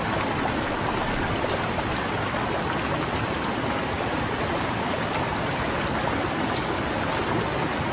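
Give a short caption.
River water flowing steadily.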